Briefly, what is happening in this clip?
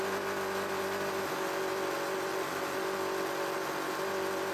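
Toyan FS-V800 four-stroke nitro V8 model engine running and being blipped by hand at the throttle linkage.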